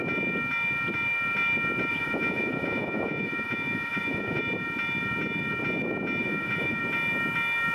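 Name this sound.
train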